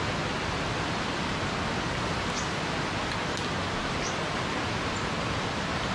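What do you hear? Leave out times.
Steady rush of a fast-flowing rocky river.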